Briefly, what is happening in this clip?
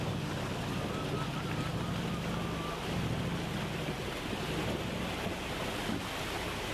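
Range Rover Sport SUV engine running with wind noise on the microphone.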